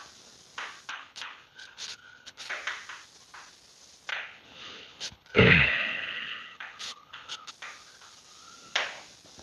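Marker writing on a classroom board: a scatter of short scratchy strokes and a few faint squeaks. About halfway through comes one loud puff of breath on the headset microphone, fading over about a second.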